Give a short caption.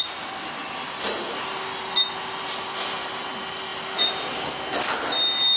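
Lely Juno robotic feed pusher's electric drive whirring steadily as it creeps along the feed alley, over a steady mechanical hum.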